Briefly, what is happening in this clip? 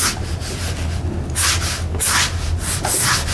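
Felt-tip marker drawing quick strokes across a sheet of paper: about ten short swishes, with brief pauses between groups.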